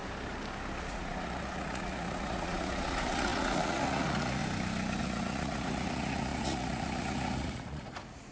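Small hatchback car's engine running as it drives up and pulls in close by, a steady low hum that stops abruptly about seven seconds in.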